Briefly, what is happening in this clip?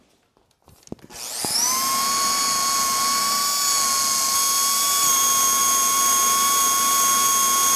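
Electric drill turning a homemade line-boring bar with its cutter taking a light pass through steel. After a short near-silence.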